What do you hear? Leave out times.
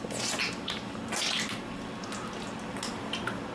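Hands coated in a thick white lather rubbing and squeezing together, making irregular wet squishes over a faint steady hum.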